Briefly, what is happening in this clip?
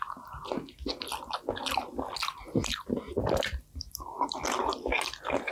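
Close-miked chewing and biting of a soft stuffed pepper: irregular wet mouth clicks, smacks and small crunches, with finger-licking.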